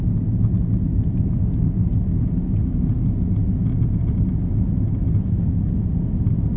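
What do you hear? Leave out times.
Steady low rumble of cabin noise inside an Airbus A330-300 on approach: engine and airflow noise heard from a window seat over the wing, even throughout with a faint steady hum in it.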